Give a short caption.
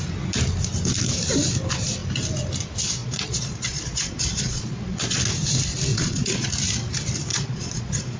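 A deck of baralho cigano (Lenormand) cards being shuffled by hand: papery rustling with sharp card snaps and clicks that come in irregular clusters.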